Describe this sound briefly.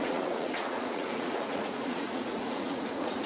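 Refining machine running with no extraction pipe fitted, fine granular material rattling steadily across its deck in a loud, even hiss of tiny impacts.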